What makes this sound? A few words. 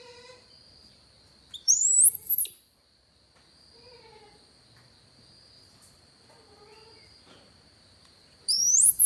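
whistle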